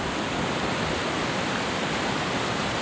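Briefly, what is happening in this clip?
River rapids: fast whitewater rushing over rocks, a steady, even rushing noise throughout.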